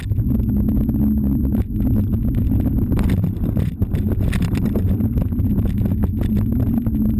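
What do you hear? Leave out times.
Off-road motorcycle engine running hard on a rough trail, its note rising and falling with the throttle, with frequent knocks and rattles from the bumps.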